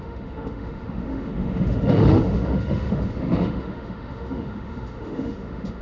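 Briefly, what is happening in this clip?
Running noise of a JR West 289 series electric limited express, heard from inside the passenger car: a steady rumble of wheels on rail.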